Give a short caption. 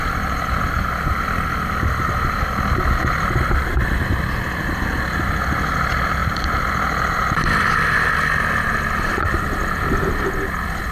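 Ultralight airplane's piston engine and propeller running at taxi power, a steady drone.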